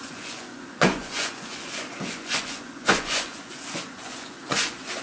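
Hands rolling and pressing yeast dough on a floured kitchen worktop: soft rubbing with a few short dull thumps, about half a second in, around two and a half seconds in and near the end.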